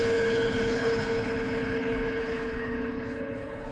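Sustained, ominous drone from the background score: several steady held tones at once, loudest at the start and slowly fading.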